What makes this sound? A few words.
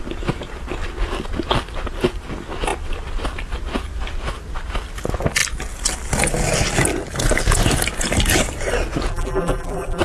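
ice eating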